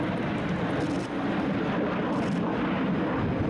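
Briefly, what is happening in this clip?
Jet engines of an F-35B Lightning II and an EAV-8B Harrier II flying past in formation.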